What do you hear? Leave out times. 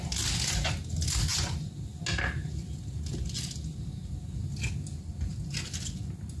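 Kitchen knife slicing through a cabbage on a cutting board.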